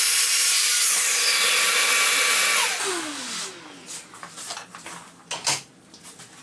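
Festool TS55 FEQ track saw running through a crosscut in plywood, switched off about three seconds in and spinning down with a falling whine. A few faint knocks follow.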